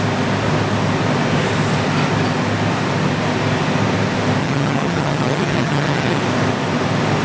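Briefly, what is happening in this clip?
Steady rushing air of a floor fan running, with a low motor hum and a couple of faint clicks.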